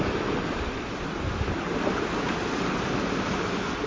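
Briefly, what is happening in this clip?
Sea waves washing and breaking against shoreline rocks, with wind buffeting the microphone in a low rumble.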